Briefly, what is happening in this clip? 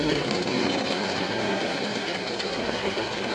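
Wind and road noise rushing past a camera on a Buell 1125R sport bike riding at speed.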